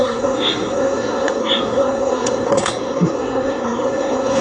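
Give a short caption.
Honeybees buzzing steadily around an opened hive full of capped tupelo honey frames.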